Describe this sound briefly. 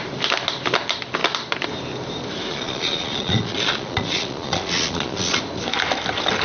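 A utensil scraping and clicking rapidly against a glass mixing bowl as cake batter is mixed.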